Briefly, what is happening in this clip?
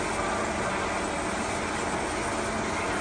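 Steady machinery noise of a tin ore processing plant: a wet drum magnetic separator and the plant equipment around it running continuously, an even rumble with a faint steady hum through it.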